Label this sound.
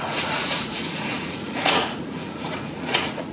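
plastic bag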